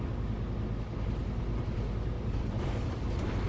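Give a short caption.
Scania OmniCity bus heard from inside the passenger saloon while it drives: the engine runs steadily under load with road noise, and its note shifts a few times as the bus speeds up and changes gear.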